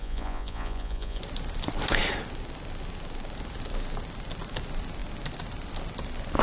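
Typing on a computer keyboard: a run of quick, irregular key clicks, one of them louder about two seconds in. A louder, fuller noise comes near the end.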